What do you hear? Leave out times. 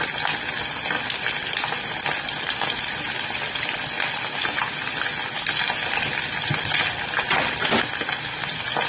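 Breaded chicken skin deep-frying in hot oil in a saucepan: a steady sizzle with frequent sharp crackles and pops. It grows louder as more pieces are added to the oil.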